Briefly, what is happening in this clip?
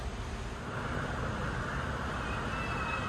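Inside an N700S Shinkansen car as the train pulls away and accelerates: a steady low running rumble, with faint rising electric motor whines and a few sharp clicks and knocks.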